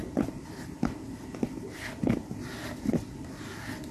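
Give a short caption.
Light, irregular taps and knocks as hands pinch pieces off a sheet of dough on a wooden board and drop them onto a floured aluminium tray, about eight in all.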